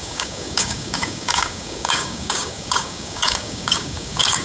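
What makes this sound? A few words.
toy train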